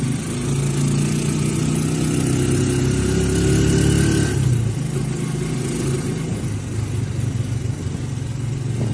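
Engine of a road vehicle heard from inside while riding in traffic: its note climbs for about five seconds, then drops as it eases off or shifts, and runs steadily.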